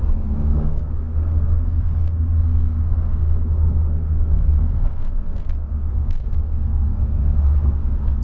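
Cabin noise of a 2008 Volkswagen Polo sedan being driven, heard from inside the car: a steady, loud low rumble of engine and road.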